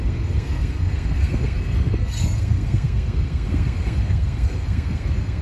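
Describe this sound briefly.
Loaded rock train's freight cars rolling past: a steady, loud rumble of steel wheels on rail. A few short high-pitched wheel squeals come through now and then.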